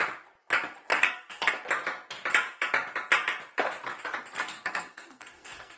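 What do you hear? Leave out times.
Small plastic game balls from a Connect 4 ball-bouncing game bouncing on a hard tabletop and knocking against the plastic game board: a quick, irregular run of light ticks and taps.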